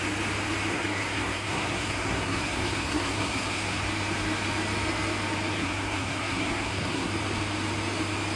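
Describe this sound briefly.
Steady machine hum with an even hiss over it.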